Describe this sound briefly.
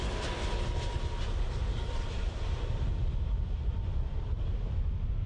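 Airbus A330 jet engines on landing.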